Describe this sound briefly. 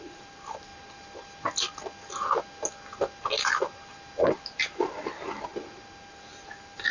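Close-miked chewing and mouth sounds of a man eating naan with nihari: irregular chews and lip smacks with short pauses.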